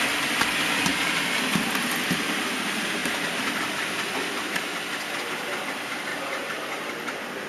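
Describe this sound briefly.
Model train running along the track: a rushing hiss with quick clicking of wheels over the rails.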